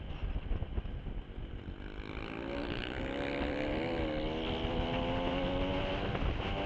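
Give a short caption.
A racing superbike's engine running at high revs, its note dipping and rising again.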